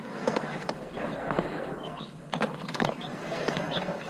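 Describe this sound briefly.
Skateboard wheels rolling over concrete, with many sharp clacks and knocks from the board and trucks as it is popped, turned and landed on a concrete bank.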